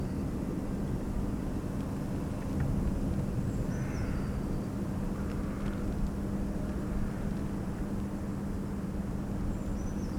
berlin, plänterwald: spree - the city, the country & me: spree river bank
cracking ice of the frozen spree river, crows, distant sounds from the power station klingenberg, a tree rustling in the wind
the city, the country & me: january 26, 2014